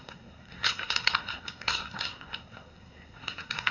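Dog eating from a plastic bowl, crunching its food: quick clusters of crunchy chews about a second in and again near the end.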